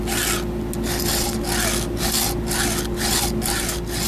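Round 7/32-inch file rasping back and forth across a dull chainsaw chain's cutter in a Granberg bar-mount sharpener, about two to three even strokes a second, pressed harder on the forward stroke than on the pull back.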